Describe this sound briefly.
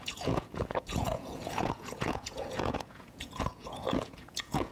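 Ice being bitten and crunched between the teeth close to the microphone.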